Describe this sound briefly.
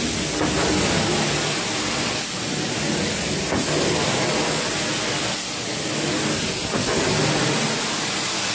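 Carpet-cleaning extraction wand drawn across carpet: a steady rushing hiss of suction and spray.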